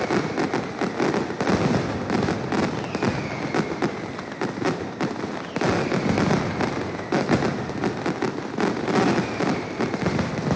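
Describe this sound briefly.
Mascletà firecrackers going off in a dense, continuous barrage of rapid cracks and bangs.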